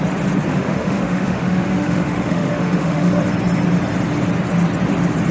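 A 500 series Shinkansen train standing at the platform, humming steadily with a few held low tones over an even rushing noise.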